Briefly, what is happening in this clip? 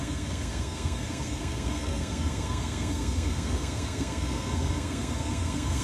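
Chinese diesel parking heater running after ignition: its combustion blower and burner make a steady drone with faint fan tones over it. The glow plug has just switched off, so the burner is now sustaining itself.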